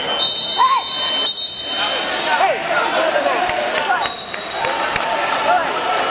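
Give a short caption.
Busy wrestling-tournament gym.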